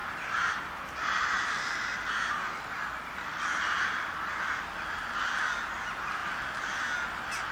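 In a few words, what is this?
crow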